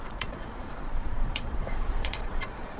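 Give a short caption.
Irregular small metallic clicks of an Allen key and bolt against the mounting block of a 4-inch LED work light as the bolt is screwed in, over a low steady rumble.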